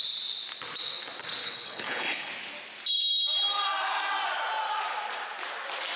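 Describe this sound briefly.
Basketball dribbling and sneakers squeaking on a gym floor.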